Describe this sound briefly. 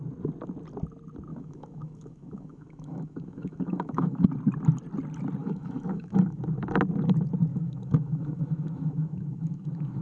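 Water rushing past an underwater camera towed inside a trawl net, swelling and easing in surges, with scattered knocks and clicks.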